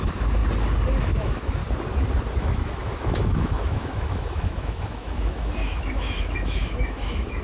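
Outdoor ambience: a low, uneven rumble, one sharp click about three seconds in, and faint bird chirps near the end.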